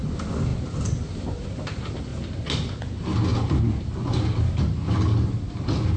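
Drawer of an aluminium cashier desk sliding open and shut, with clicks and rattles from the metal frame, the sharpest about two and a half seconds in.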